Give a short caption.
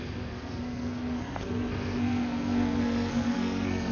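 An engine running steadily, its pitch drifting up and down a little, with a couple of faint clicks.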